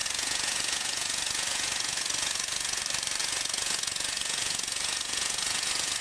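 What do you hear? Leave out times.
Small air-cooled petrol engine of a Nichino S-series walk-behind cultivator running steadily under load with a fast, even rattle, its rotary tines working the soil to hill up cassava rows and cut weeds.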